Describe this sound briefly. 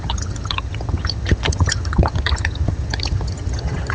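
Close-miked chewing and biting of a dessert.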